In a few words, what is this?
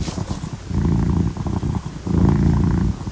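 cat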